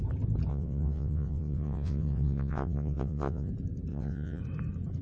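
Low, steady rumble of a car driving slowly, heard inside the cabin. A few sharp, irregular clicks come about two to three and a half seconds in.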